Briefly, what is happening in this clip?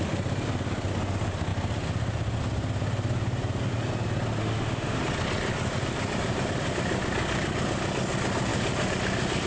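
Diesel-electric locomotive pulling a train of passenger coaches away under power.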